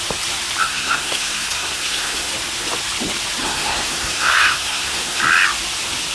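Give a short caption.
A mallard–goose hybrid calling.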